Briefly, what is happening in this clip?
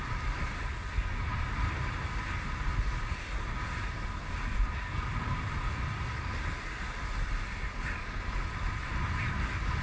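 Wind buffeting the microphone and water rushing and slapping past a windsurf board under sail, with a steady two-note whine.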